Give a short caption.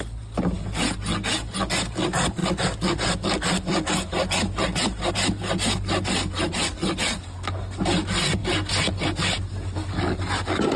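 Farrier's hoof rasp filing a Shire horse's hoof.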